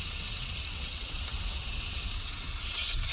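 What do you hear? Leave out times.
Raw gammon steaks sizzling in a hot Trangia frying pan over an alcohol burner.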